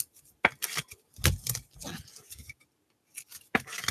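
Trading cards and rigid clear plastic top loaders being handled: cards sliding into and against the plastic holders, making a run of short sharp clicks and scrapes, busiest in the first two seconds.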